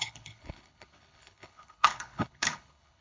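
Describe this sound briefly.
Clamps being undone and aluminium plate and offcuts handled on the bench: an irregular string of sharp metallic clicks, clinks and clatters, some in short rattling clusters, with the router switched off.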